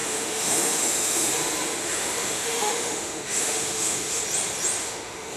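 Electric RC drift cars' brushless motors whining in repeated short rising sweeps as the throttle is blipped, over a steady hiss of tyres sliding on concrete.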